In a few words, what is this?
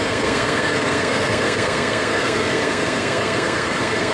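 train ventilation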